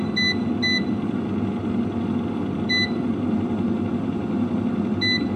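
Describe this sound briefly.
Cosori air fryer running, its fan giving a steady whir with a hum.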